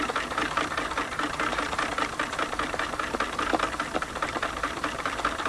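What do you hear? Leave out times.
Sewing machines running with a fast, even clatter of needle strokes.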